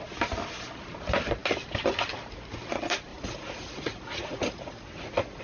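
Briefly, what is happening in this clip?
A cardboard folder being handled: scattered light taps and rustles as it is opened, closed and turned over.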